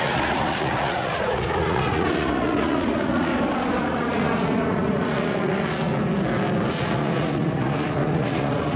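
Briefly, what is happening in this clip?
Sukhoi Su-27's twin AL-31F turbofan jet engines in a loud pass.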